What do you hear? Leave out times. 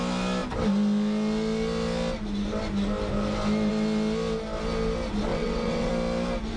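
Lada VFTS race car's fully forged 1.6-litre four-cylinder engine, heard from inside the stripped cockpit, revving hard up and down repeatedly while lapping a track. Brief breaks in the note.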